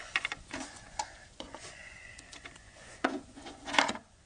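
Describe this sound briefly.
Small toy figures being handled and set down on the floors of a dollhouse: a string of light, irregular knocks, clicks and rubbing.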